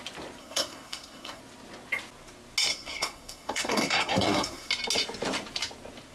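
Aluminium parts and tools clinking and clattering as they are handled on a workbench: scattered sharp clicks, one loud clink about two and a half seconds in, then a busier clatter lasting about a second.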